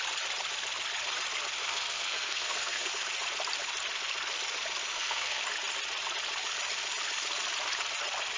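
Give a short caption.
Water rushing steadily around the boat, with a couple of faint high rising whistles from the beluga whales swimming alongside.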